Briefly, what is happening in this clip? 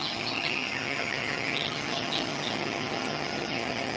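Rural countryside ambience: many birds chirping and calling over a steady high insect drone.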